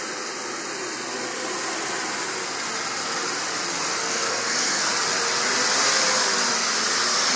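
Tata truck's diesel engine running as the loaded truck drives through deep mud toward and past, with a wavering engine note. It grows louder as the truck nears, loudest about two-thirds of the way through, then eases a little.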